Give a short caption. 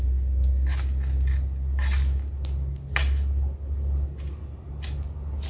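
Irregular sharp clicks and snaps from hand work among garden plants, over a steady low rumble.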